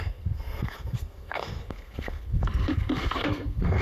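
Footsteps on dry field soil: irregular soft crunches and clicks as someone walks along the crop rows.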